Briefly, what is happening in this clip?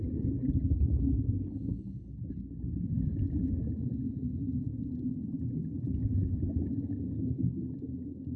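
Underwater sound of scuba divers breathing through regulators, heard muffled through a camera housing.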